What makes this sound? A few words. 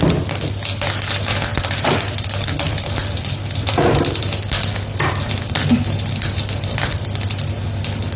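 frying pan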